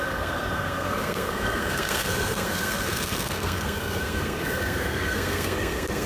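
Inflatable Christmas tree's base blower fan running steadily with a thin constant whine, inflating the slack fabric.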